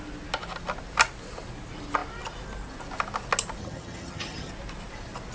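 Small sharp clicks and taps as a Wi-Fi antenna is handled and screwed onto the threaded gold connector of a Minix Neo X8-H Plus TV box, clustered in the first four seconds with the loudest about a second in.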